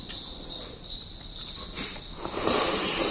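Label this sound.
eating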